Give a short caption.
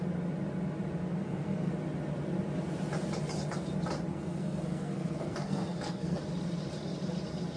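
Fried rice stir-fried in a wok on a gas wok range: a metal spatula and ladle scrape and clank against the wok again and again. Under it is a steady rush of running water from the range's tap and a constant low hum from the burner.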